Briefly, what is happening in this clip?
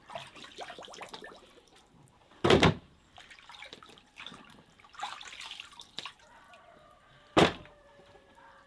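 Hands washing raw whole chickens in a basin of water.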